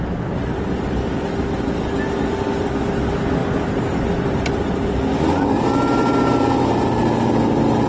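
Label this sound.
car engine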